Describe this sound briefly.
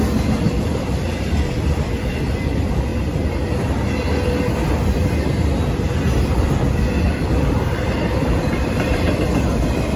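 Intermodal freight train of double-stack containers and trailers on flatcars rolling steadily through a grade crossing, its wheels rumbling and clacking on the rails.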